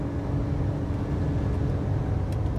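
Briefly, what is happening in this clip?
Car cabin noise while driving: a steady low rumble of engine and tyres on the road, with a faint even hum over it.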